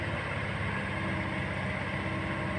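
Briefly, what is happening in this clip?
Shaktiman truck's engine running steadily at idle.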